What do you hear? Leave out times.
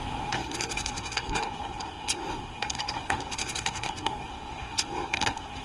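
Irregular, faint small clicks and ticks of a precision Torx T6 screwdriver working the tiny screws of a MacBook's battery connector board, and of the loosened screws being handled.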